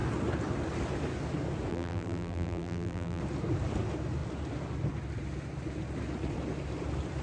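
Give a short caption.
Sea waves washing and breaking against shoreline rocks, with wind buffeting the microphone. The surf swells louder a few times as waves break.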